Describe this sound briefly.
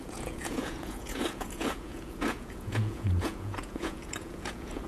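Close-up eating sounds of a crispy, breaded, deep-fried shrimp donut.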